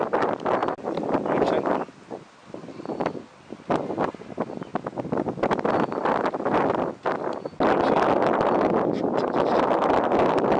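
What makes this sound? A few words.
wind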